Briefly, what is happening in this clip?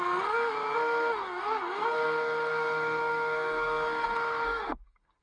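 Aquacraft 2030 brushless motor of an RC boat running under throttle, heard from on board.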